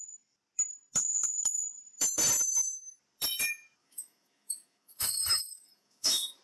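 An irregular series of sharp metal-on-metal knocks and clinks, each with a high bell-like ring, as a hand tool strikes the mild steel round job held in the lathe chuck, typical of tapping the work true to take out its runout.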